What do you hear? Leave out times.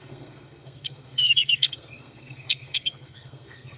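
Javan grey-throated white-eye (opior Jawa) in breeding condition singing.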